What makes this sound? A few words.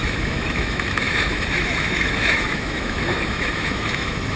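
water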